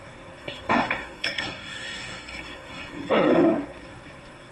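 Eating noodles: a metal fork clicks sharply against a glass bowl, with wet mouth sounds of slurping and chewing, the loudest a short slurp over half a second long about three seconds in.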